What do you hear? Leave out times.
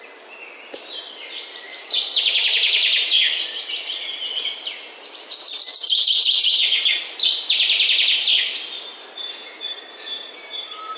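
Birds chirping and trilling.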